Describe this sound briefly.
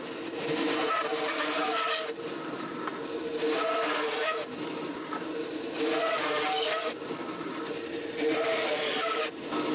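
Bandsaw running with a steady hum, cutting through epoxy-resin and craft-paper micarta cylinders.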